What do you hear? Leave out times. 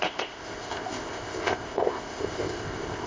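Kitchen knife chopping fresh herbs on a wooden cutting board: spaced knocks.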